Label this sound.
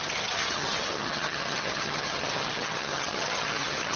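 rain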